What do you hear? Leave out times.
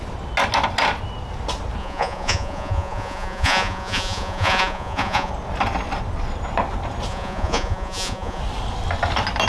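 Pots, dishes and utensils knocking and clinking at irregular intervals, some clinks ringing briefly, over a steady low rumble.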